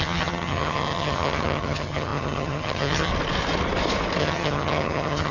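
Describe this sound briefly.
Talaria Sting electric dirt bike riding along a wooded trail: a faint, steady electric motor whine over a loud rumble of tyres and drivetrain, with scattered sharp clicks and knocks.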